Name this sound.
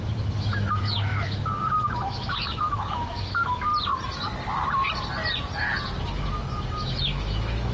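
birds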